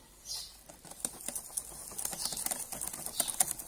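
Wire whisk beating thin pancake batter in a glass bowl: a quick run of light clicks and taps as the wires strike the glass, coming faster from about two seconds in.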